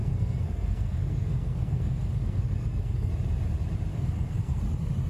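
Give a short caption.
Car interior noise while driving on a snow-covered highway: a steady low rumble of engine and tyres.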